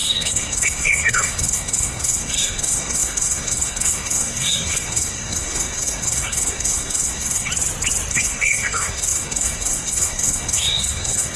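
Outdoor nature ambience: an insect, cricket-like, chirring in a steady rapid high pulse, with a bird giving short downward-sliding whistled calls every few seconds.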